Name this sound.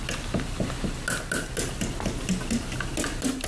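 tapping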